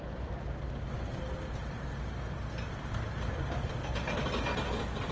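E&F Miler Hi-Miler steel roller coaster running: a steady low rail rumble, with rattling, ratchet-like clicks building in the second half.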